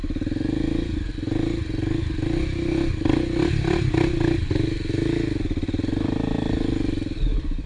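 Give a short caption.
Single-cylinder dual-sport motorcycle engine running at low speed as the bike rides through a shallow muddy stream crossing, with water splashing around it.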